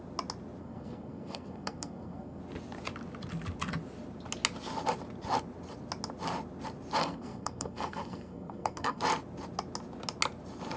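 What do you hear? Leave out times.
Ploopy Classic trackball's buttons and scroll wheel clicking.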